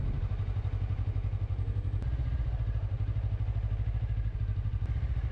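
Motorcycle engine running at a steady speed, a loud low rumble with an even, fast pulse and no revving up or down.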